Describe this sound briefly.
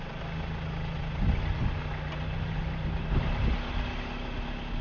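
Toyota LN167 Hilux's 5L four-cylinder diesel pulling through shallow floodwater, its engine note rising and falling several times as the throttle changes, over a steady hiss and a few short knocks.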